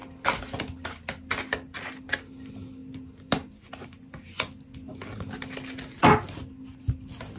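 Tarot deck being shuffled by hand: a run of short, crisp clicks and snaps of the cards, with one much louder thump about five and a half seconds in.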